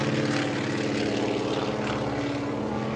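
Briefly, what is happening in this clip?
Twin-engine propeller airplane flying an aerobatic display overhead.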